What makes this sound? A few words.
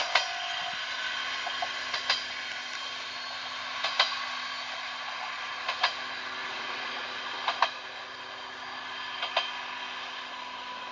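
diesel railcar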